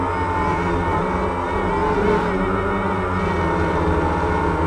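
Quadcopter drone's electric motors and propellers whining steadily in hover, heard up close from the drone's own onboard camera; the pitch wavers slightly up and down as the motors adjust speed to hold position.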